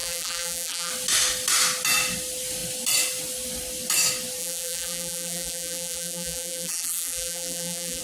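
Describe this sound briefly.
Sliced bitter melon with tomato and onion sizzling in a stainless steel skillet while a metal spoon stirs it, clinking and scraping against the pan in irregular bunches of sharp clicks.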